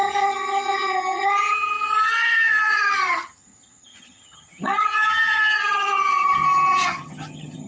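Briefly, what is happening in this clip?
Domestic cat caterwauling: two long, drawn-out yowls.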